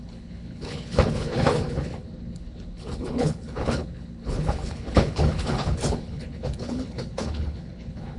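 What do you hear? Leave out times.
A long-coat Chihuahua puppy playing on a fleece dog bed, mouthing a hand and tugging a plush toy.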